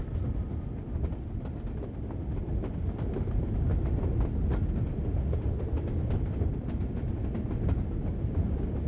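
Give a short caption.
Diesel-hauled passenger train, behind a Class 31 locomotive, running along the line: a steady rumble with wheels clicking over rail joints.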